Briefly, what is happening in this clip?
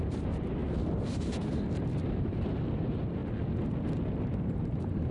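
Wind buffeting the microphone of a camera riding an open chairlift: a loud, steady, gusting rumble.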